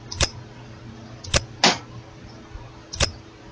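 Computer mouse button clicks: three sharp single clicks spread over the few seconds, with a softer brushing sound just after the second, over a faint steady hum.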